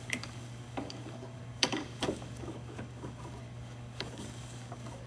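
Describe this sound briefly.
Scattered light metallic clicks and taps, about ten in all, as AC refrigerant line fittings are worked back onto an expansion valve by hand. A steady low hum runs underneath.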